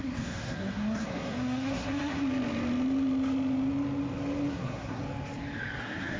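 A car drifting on the track: its engine held at high revs, the pitch wavering up and down and falling away near the end, over the hiss of tyres sliding on the cobbles.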